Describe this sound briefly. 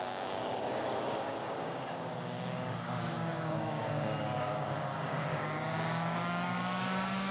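Several vintage rear-engine racing karts' small two-stroke engines running at once as the pack races past.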